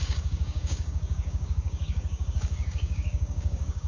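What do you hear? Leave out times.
Wild jungle fowl calling over a steady low hum.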